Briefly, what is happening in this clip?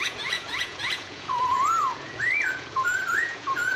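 Poksay hongkong (Chinese hwamei) singing loudly in a tutor recording: phrases of whistled notes that swoop up and down, mixed with quick chattering trills, over the steady rush of flowing water.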